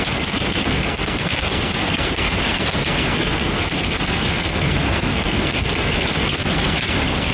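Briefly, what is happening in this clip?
A hailstorm: heavy rain and hail falling, a dense steady hiss with many sharp individual hits.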